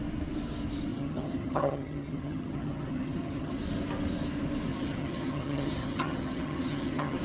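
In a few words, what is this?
scraping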